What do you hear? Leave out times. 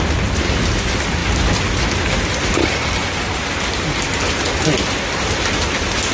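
Steady heavy rain.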